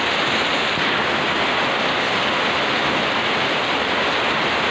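Heavy typhoon rain pouring steadily onto roofs and into a yard, a continuous loud rushing hiss.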